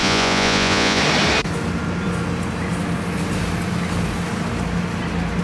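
Loud even rushing noise on an open airport apron, cut off suddenly about one and a half seconds in, followed by the steady hum of an airport apron bus's engine heard from inside the bus cabin.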